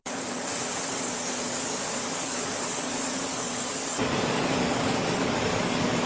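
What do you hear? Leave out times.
Steady machinery and air noise aboard a ship, with a low steady hum.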